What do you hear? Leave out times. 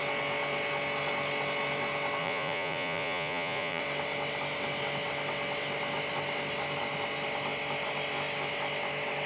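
Small electric pressure washer running steadily, its motor giving a constant whine and hum under the hiss of the water jet.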